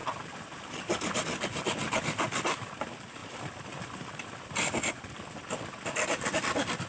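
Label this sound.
knife on bamboo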